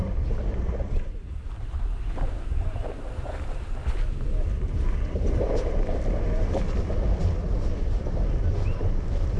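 Deep, steady rumbling roar of an erupting Kīlauea lava fissure, with wind buffeting the microphone and scattered brief crackles. The roar eases slightly a second or two in, then returns.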